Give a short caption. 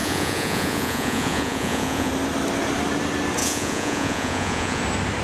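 Steady heavy road traffic: the engines of passing cars and trucks make a continuous rumble.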